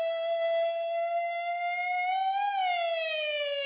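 A single long held note, rich in overtones, creeping slightly up in pitch and then sliding smoothly down from about two and a half seconds in.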